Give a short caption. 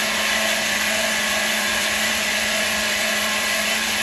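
Powered wood saw machine running with steady, loud mechanical noise and a steady hum.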